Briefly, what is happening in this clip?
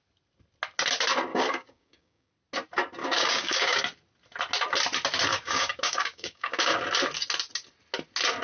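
Thin aluminum can being crushed and ground flat under a leather-soled cowboy boot heel on a concrete floor. The sound is crunching and scraping metal, coming in repeated bursts with short silent gaps.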